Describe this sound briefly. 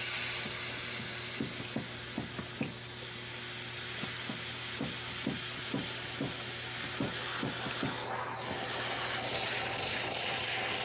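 Shark S1000WM steam mop running.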